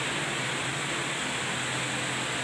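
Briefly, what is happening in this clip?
Vibratory bowl finishing machine running: a steady hum with a dense hiss over it, holding level throughout.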